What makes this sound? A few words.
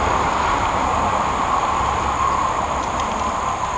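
insects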